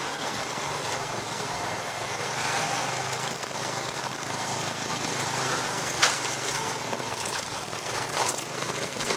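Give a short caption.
Small motorcycle engine of a tuk-tuk (remork) running steadily as it pulls the passenger carriage through the street, with passing scooters in the street noise.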